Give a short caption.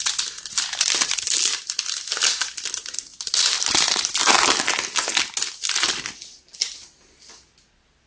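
Foil trading-card pack wrapper being torn open and crinkled by hand as the cards are slid out.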